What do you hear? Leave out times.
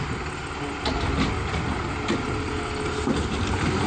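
Garbage truck engine running steadily, with sharp knocks and clanks at irregular moments throughout.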